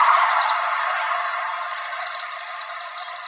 Corner of W. Perry and N. Marion Sts., Bluffton, IN, USA - Evening sounds, downtown Bluffton, IN
Evening sounds (barn swallows and cicadas), downtown Bluffton, IN. Recorded at an Arts in the Parks Soundscape workshop sponsored by the Indiana Arts Commission and the Indiana Department of Natural Resources.
Indiana, USA, 20 July 2019